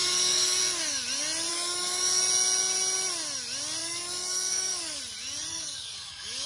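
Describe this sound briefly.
Makita electric hand planer running unloaded with a high whine.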